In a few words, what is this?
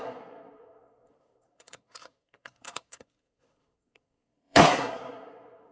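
rifle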